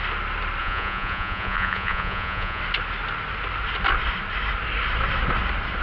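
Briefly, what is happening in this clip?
Chevrolet car running and being driven slowly, heard from inside the cabin: a steady low engine and road rumble.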